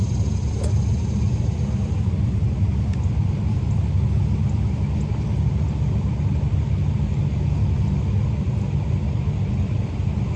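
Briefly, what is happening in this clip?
A driver striking a golf ball off the tee.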